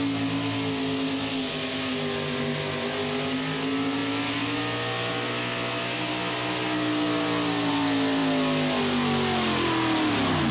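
Chevrolet pulling truck's engine held at high revs under load, dragging a weight-transfer sled, its pitch wavering slightly. Near the end the revs fall away steadily, and the sound cuts off abruptly.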